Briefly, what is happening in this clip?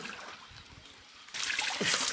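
Water sloshing as a hand net is worked in a concrete fish tank.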